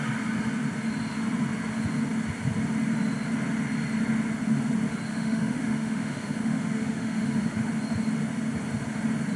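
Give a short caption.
Steady hum of network equipment cooling fans, with a constant low tone.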